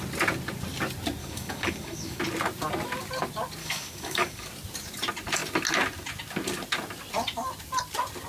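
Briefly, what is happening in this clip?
Irregular light taps and scrabbling of a small songbird hopping and fluttering against the walls of a clear plastic container cage, restless because it is not yet used to the cage. Other birds call in the background.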